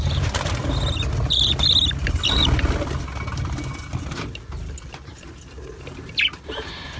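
Budgerigars in a nest pot giving a few short, high chirps about one and a half and two and a half seconds in, and one falling call near the end, over a low rumble of handling noise in the first half.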